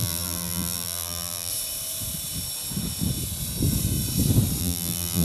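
Radio-controlled helicopter with a four-blade main rotor flying at about 1600 RPM head speed: a steady high whine over a rotor rumble that grows louder about three and a half seconds in.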